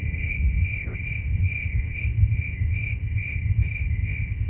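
Cricket chirping steadily, a bit over two high chirps a second, over a low steady hum.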